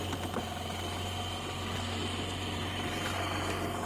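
Boat motor running steadily, a low even drone.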